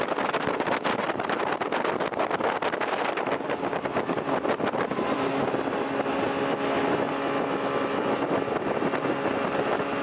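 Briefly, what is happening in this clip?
Jet boat engine running under way at a steady speed over rushing water and wind, its note shifting in pitch a couple of times.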